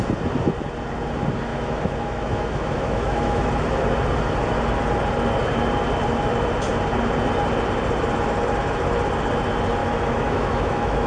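A 5,300-TEU container ship's engine drones steadily as the ship steams past: a low, even rumble with a steady hum.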